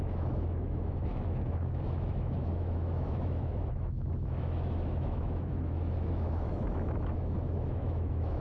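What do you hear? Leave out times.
Outboard-style engine of a motorized outrigger boat (bangka) running steadily under way, a constant low drone, with wind buffeting the microphone and water rushing past the hull.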